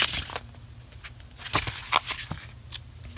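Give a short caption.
Pages of a softcover booklet being turned and handled.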